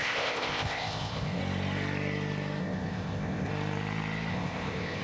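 Citroën Xsara WRC rally car's turbocharged four-cylinder engine running at steady low revs.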